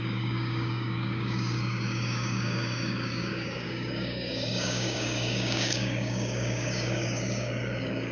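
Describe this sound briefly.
John Deere compact excavator's diesel engine running steadily under load as the boom and bucket dig and swing.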